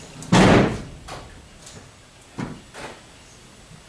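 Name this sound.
car door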